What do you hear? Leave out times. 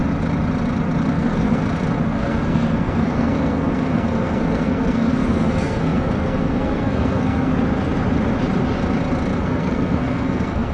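Heavy-haul transporter's diesel engine running steadily with a low hum.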